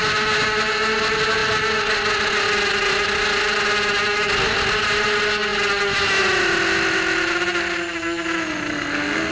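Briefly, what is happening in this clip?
ZMR250 racing quadcopter's electric motors and propellers whining in flight, heard from on board, the pitch wavering with the throttle.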